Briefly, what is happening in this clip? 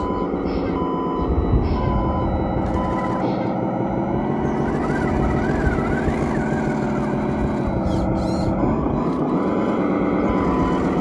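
Sound unit of a radio-controlled model Kamaz dump truck playing a simulated diesel engine note that rises and falls with the throttle.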